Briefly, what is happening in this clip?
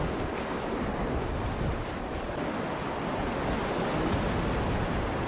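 Whitewater rapids of a flooded, muddy river rushing steadily and loudly around a kayak, with wind buffeting the microphone.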